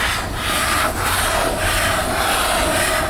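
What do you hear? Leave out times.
A book being handled and rubbed close to the microphone: a soft scraping hiss that swells and fades in several strokes.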